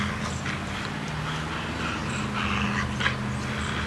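Airedale terrier tugging hard at a stuck stick held in her jaws: a run of short, irregular huffing and rustling noises from her breath and the twiggy branch.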